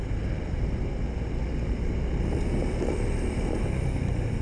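Small motor scooter engine running steadily while being ridden, under a low wind rumble on the microphone.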